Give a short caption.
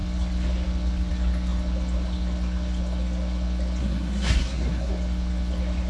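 Aquarium aeration and filter running: a steady low hum and rumble with the water bubbling, and a couple of faint clicks.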